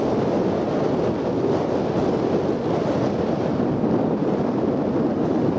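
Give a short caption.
Wind buffeting the camera microphone: a loud, steady rushing rumble with no clear engine note in it.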